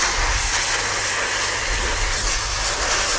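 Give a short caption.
High-pressure car washer (HTP pump) jet spraying water onto a steel wheel rim and hub, blasting off grease and mud.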